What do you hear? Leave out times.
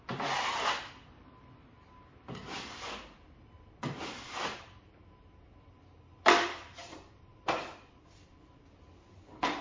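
Steel drywall broad knife scraping as it spreads a coat of setting plaster across a drywall patch.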